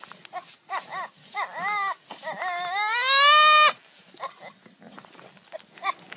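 Young goat kid bleating: a quick run of short bleats, then one long bleat that rises in pitch and stops suddenly about three and a half seconds in. A low thump comes near the end.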